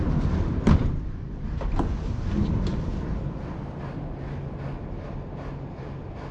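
Steady rushing workshop noise, with one sharp knock about half a second in and two lighter knocks about a second apart after it.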